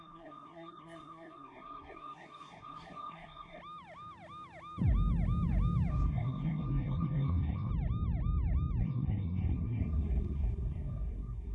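Ambulance siren in fast yelp mode, its pitch sweeping up and down about four times a second. A loud low rumble comes in suddenly about four and a half seconds in and carries on under it.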